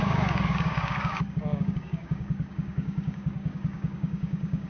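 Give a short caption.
Suzuki Raider J motorcycle engine running at idle with a steady rapid beat, the oil treated with an engine oil additive.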